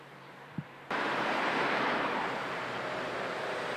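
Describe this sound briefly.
Street traffic noise.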